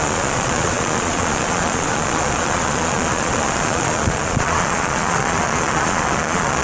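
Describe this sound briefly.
Waterfall rushing steadily into a pool.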